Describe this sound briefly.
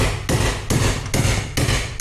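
A hammer repeatedly striking the striking cap on the handle of a Parkside Performance screwdriver, driving its blade into a wooden block.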